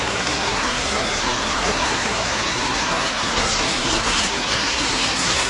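Mountain stream rushing over rocks and small falls: a steady, even rush of water.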